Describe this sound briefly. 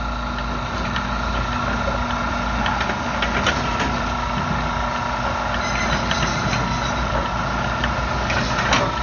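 Liftmaster 1280R garage door opener motor and gear drive running with a steady whine and scattered ticks.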